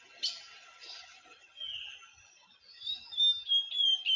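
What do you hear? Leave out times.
A bird chirping: short whistled notes.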